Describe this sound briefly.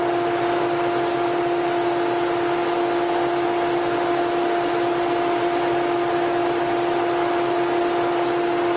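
Powder-coating spray booth running: the extraction fan's steady drone with a constant low two-note hum, under the hiss of air and powder from the electrostatic spray gun.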